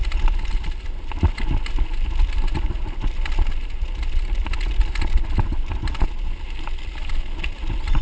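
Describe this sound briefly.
Mountain bike rolling over a gravel dirt road, heard from a camera on its handlebars: a steady low wind rumble on the microphone and the rattle of the bike over the rough surface, with a few sharper knocks from bumps.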